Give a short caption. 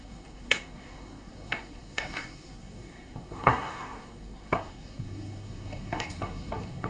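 Kitchen knife cutting a soft, coconut-topped sponge dessert in a glass baking dish: a string of sharp, irregular clicks as the blade knocks against the glass.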